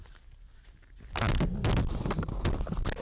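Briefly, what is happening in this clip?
Microphone handling noise as the recording device is carried about: a run of irregular knocks and rubbing over a low rumble.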